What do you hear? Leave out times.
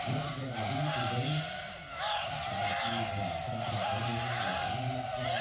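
Racing drones' motors whining in a race.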